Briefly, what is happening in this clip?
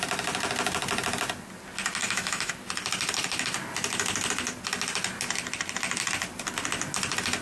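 Fast typing on a Razer BlackWidow mechanical keyboard with Kailh Orange switches.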